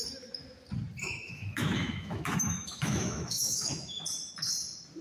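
Basketball bouncing on an indoor court during play: several separate bounces, with short high squeaks between them.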